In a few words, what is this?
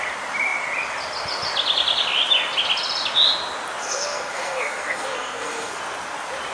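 birds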